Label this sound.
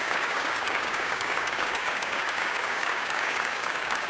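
applause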